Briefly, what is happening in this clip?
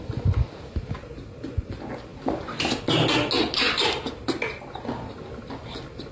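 Baby macaques' faint squeaks and scuffling.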